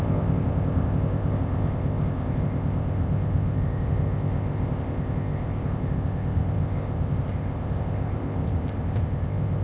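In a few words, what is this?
car engine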